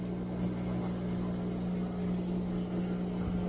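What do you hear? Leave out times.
Aquarium pump running: a steady low hum with a faint hiss of moving water.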